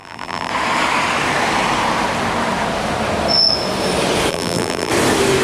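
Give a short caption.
Street traffic noise fading in and running steadily.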